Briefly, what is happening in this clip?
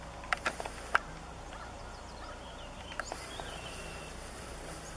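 Outdoor rural ambience with scattered short bird chirps over a faint steady low hum, and a few sharp clicks.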